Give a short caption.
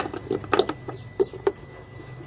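Oil filler cap being handled and screwed down on the valve cover of a Mitsubishi 6M61 diesel engine.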